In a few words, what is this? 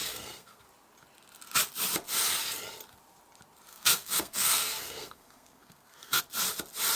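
apple slicing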